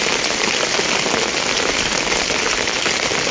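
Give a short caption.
Steady rain: an even hiss of many drops with fine scattered drop ticks, holding at one level throughout.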